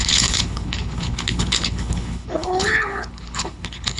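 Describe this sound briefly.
Dry kibble rattling in a plastic cup and pattering out onto carpet in many small clicks.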